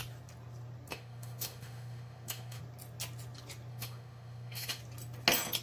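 Close-miked mouth sounds of eating fried catfish: crisp, irregular crunching and chewing clicks with wet lip smacks, over a steady low hum.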